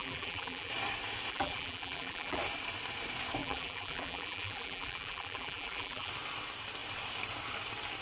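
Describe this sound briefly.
Beef fillet medallions sizzling steadily in hot oil in a frying pan.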